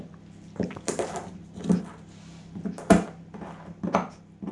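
Stone pestle grinding peppercorns and spice seeds in a stone mortar: irregular crunching scrapes and sharp knocks of stone on stone, about a dozen strokes.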